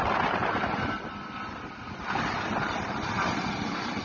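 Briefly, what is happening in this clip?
Boeing 777-300 jet engines at climb power, heard from the ground as the airliner climbs away: a steady roar carrying a faint whine that slowly falls in pitch.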